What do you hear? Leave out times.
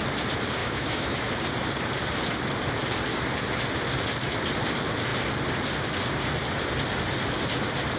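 Heavy rain pouring steadily, a dense even hiss of drops.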